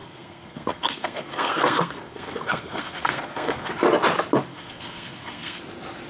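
Cardboard box and its contents being handled while items are unpacked: scraping, rustling and several sharp knocks, the sharpest about two-thirds of the way through, then quieter handling.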